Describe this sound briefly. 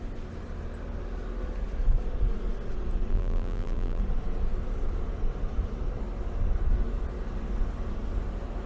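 Road traffic.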